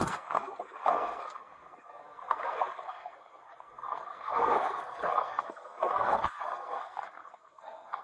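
Irregular sloshing and splashing of water and mud as a person wades out of a shallow marsh carrying a child, mixed with rubbing from the body camera pressed against the child's bare back. A sharp knock right at the start.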